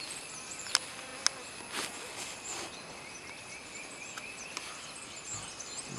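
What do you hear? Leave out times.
Meadow ambience of insects trilling steadily.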